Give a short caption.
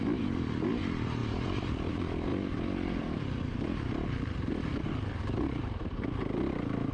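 Yamaha YZ450FX's 450 cc single-cylinder four-stroke engine being ridden hard.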